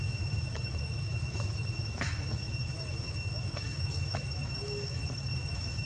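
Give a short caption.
Steady, high-pitched insect drone of the surrounding forest, over a low rumble.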